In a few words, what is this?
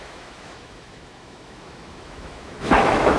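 rushing noise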